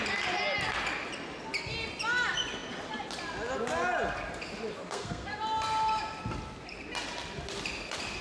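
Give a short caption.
Badminton play echoing in a large sports hall with several courts in use: sharp racket hits on the shuttlecock and footfalls on the court, with shouts and voices of players.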